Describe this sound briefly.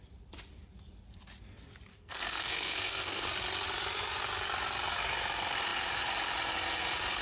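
Saker cordless hedge trimmer's battery motor and reciprocating blades running steadily while cutting through a leafy bush, the pitch wavering a little as the blades meet the branches.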